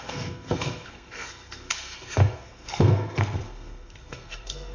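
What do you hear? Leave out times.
A cardboard box being handled on a wooden tabletop.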